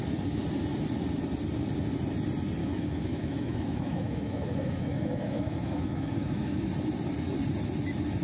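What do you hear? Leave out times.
Burner running steadily under a steel pan, heating panned gold concentrates to roast off the sulfur.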